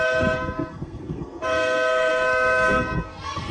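A car horn honks twice, a two-note blare: first a blast of under a second, then a longer one of about a second and a half.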